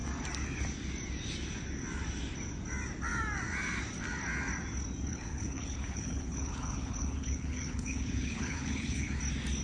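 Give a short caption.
Wild birds calling in scattered short calls over a steady high-pitched whine and a low hum.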